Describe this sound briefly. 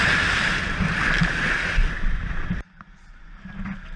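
Water rushing along the hull of a moving boat, with wind on the microphone and a low rumble.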